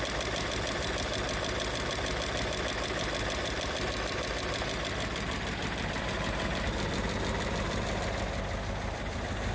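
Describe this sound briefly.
Mercedes-Benz 2626 truck's diesel engine idling steadily, heard close up at the open engine bay.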